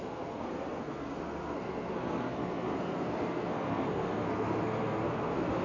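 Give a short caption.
A steady rushing noise that slowly swells in level.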